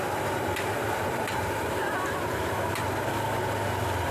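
Puffed cimol (tapioca balls) frying in a wok of hot oil: a steady hiss, broken by about five sharp clicks of a metal ladle against the wok as the balls are stirred.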